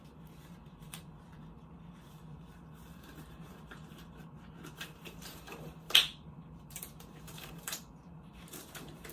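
Sterile gloves being pulled on and worked over the fingers: scattered rubbery rustles and small snaps, with one loud sharp snap a little past halfway, over a steady low hum.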